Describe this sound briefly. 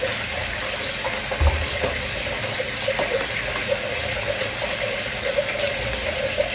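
A creamy drink being stirred by hand in a plastic pitcher: steady swishing of liquid with scattered light clicks.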